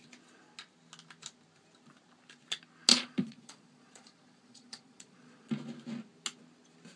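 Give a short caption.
Small plastic Lego bricks clicking and knocking as they are pressed onto a Lego plate by hand: irregular sharp clicks.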